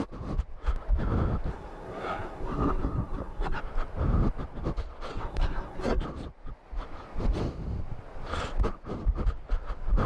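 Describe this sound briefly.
Footsteps on a dirt and rock trail, heard close up, with clothing and gear rustling and knocking against the camera.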